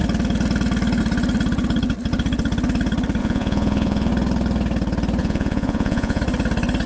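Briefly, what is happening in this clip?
Outboard engine idling steadily on a test run after its service.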